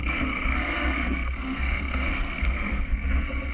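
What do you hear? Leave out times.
Mountain bike rolling downhill over grass, heard from a bike-mounted action camera: a steady rush of wind rumble on the microphone with the rattle and rolling noise of the knobby tyres and bike.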